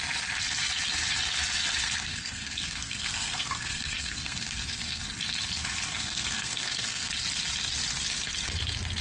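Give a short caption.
Yellow perch and its roe frying in melted butter in a cast-iron skillet: a steady, crackling sizzle.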